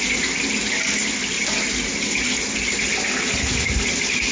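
Water running steadily in a tiled shower stall, rinsing shed hair off the floor toward the drain.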